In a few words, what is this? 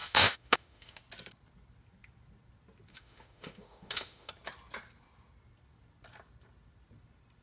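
cordless drill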